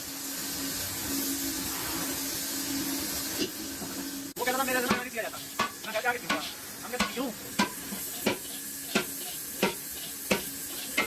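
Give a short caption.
A pointed steel tool scraping around the inside of a large hand-hammered metal degh bowl, over a steady hiss and a low hum.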